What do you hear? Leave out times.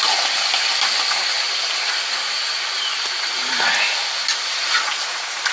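Meat frying in an iron wok over a wood fire, a steady sizzle, while a metal spoon stirs it, with a few sharp knocks scattered through.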